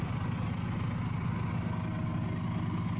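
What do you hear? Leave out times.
VST 135 DI Ultra power tiller's single-cylinder diesel engine running steadily as it tills a wet paddy field.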